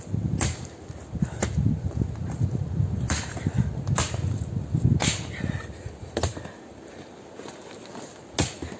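A Bellota axe chopping pine branches on the ground, about seven sharp chops at uneven intervals, with the loudest one near the end.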